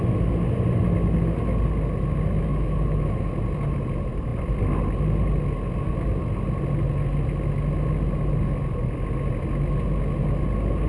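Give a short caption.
A four-wheel-drive vehicle's engine running steadily at low revs while it drives slowly over a snowy track.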